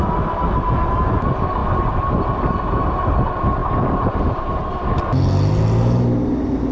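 Wind buffeting the microphone and tyre rumble from a moving e-bike, with a thin steady whine from the brushless hub motor that cuts off about four and a half seconds in. A motor vehicle's engine then runs close by, its pitch dropping near the end.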